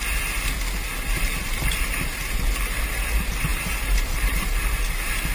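Mountain bike descending a dirt singletrack at speed: steady low wind rumble on the riding camera's microphone, with the tyres and bike rattling over the trail and a sharp knock about one and a half seconds in.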